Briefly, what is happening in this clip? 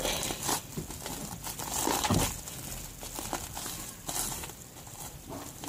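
Sticky homemade glue slime being kneaded and pulled apart by hand: faint, scattered small sticky pops and squishes.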